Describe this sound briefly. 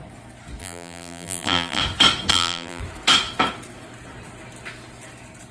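Lawry's Seasoned Salt shaker being shaken over raw chicken drumsticks, making sharp tapping clicks. Most come in quick runs of three or four, with single taps between.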